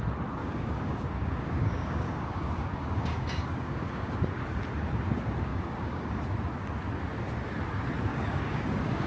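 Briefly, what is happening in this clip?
Street traffic: a steady wash of passing vehicles.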